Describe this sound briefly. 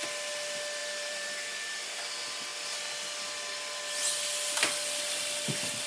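Several robot vacuums running at once on a wooden floor: a steady whir of motors and brushes with a thin high whine, broken by a few short knocks.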